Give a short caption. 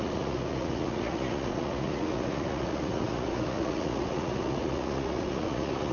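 Hot oil sizzling steadily as round patties and samosas deep-fry in large iron karahis: a dense, even noise with no breaks.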